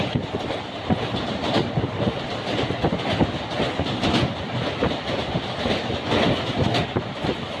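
Train running across a steel truss railway bridge: wheels clattering over the rails with a steady, loud rumble and many irregular knocks.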